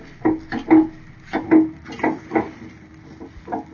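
Metal spoon scraping and stirring thick rice-flour dough in a metal kadai on the stove, in irregular strokes about two a second. The dough is sticking to the pan as it heats.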